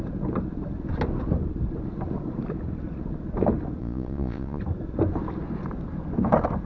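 Wind buffeting the microphone and small waves lapping against the hull of an inflatable boat drifting at sea, with a few short knocks and slaps scattered through.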